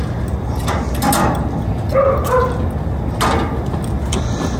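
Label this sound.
dog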